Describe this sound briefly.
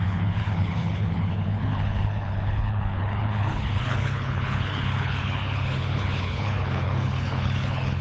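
Volvo BM tractor's diesel engine running hard under heavy load while pulling a plough, a steady deep drone.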